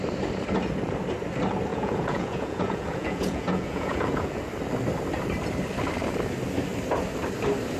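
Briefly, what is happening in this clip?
Passenger coaches of a departing train rolling past at low speed: a steady rumble with irregular sharp clicks and knocks from the wheels over the rail joints.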